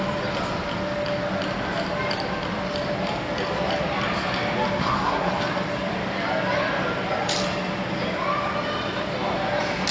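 Longsword blades knocking and scraping during a fencing bout, with one sharp clash about three-quarters of the way in, over a murmur of voices in a large hall.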